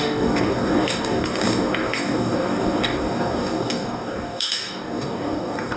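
Kiev 60 medium-format film camera handled while being loaded with film: scattered light clicks and rubbing of the film and spools, then a sharp double click about four and a half seconds in as the hinged back is shut.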